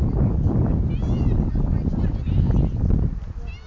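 Wind rumbling on the microphone, easing off about three seconds in, with high-pitched shouts from players or spectators about a second in and again near the end.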